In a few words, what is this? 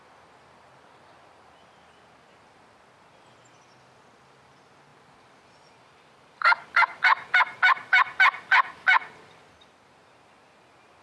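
turkey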